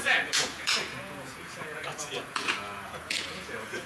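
Voices talking and calling on a baseball field, with four sharp clicks scattered through.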